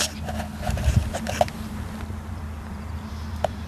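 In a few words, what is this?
footsteps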